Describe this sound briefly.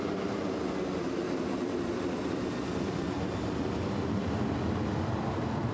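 Embraer E190's two CF34 turbofan engines at takeoff power as the airliner climbs away overhead: a loud, steady jet rush with a slowly shifting tone.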